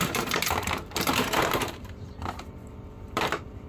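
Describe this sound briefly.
Thin clear plastic blister tray crackling and clicking as a small plastic action figure is pried out of it.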